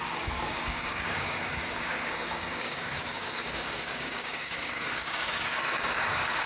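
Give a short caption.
Small electric toy train running laps of an oval of plastic track: a steady motor whir with the wheels clicking and rattling over the track joints.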